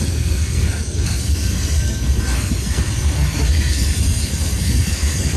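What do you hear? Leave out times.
Freight train of covered hopper cars rolling past, with a steady rumble of steel wheels on the rails.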